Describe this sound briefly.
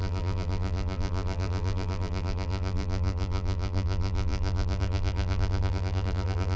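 Gehl 4400 skid steer loader's engine running steadily as the loader arms are let down on their hydraulic lift cylinder. The engine has a slight miss, which the owner puts down to having flooded it while starting.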